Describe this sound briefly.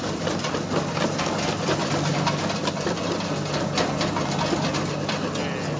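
Mobile jaw crusher running on its engine, with brick and concrete rubble knocking and cracking irregularly as it is crushed.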